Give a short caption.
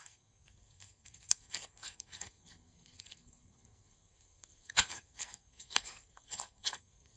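Slime being squeezed and worked in plastic piping bags.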